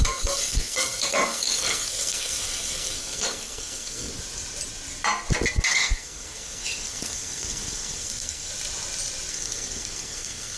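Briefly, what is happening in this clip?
Chopped onion sizzling in hot oil in an aluminium pressure cooker, while a steel spatula stirs it, scraping and clicking against the pot.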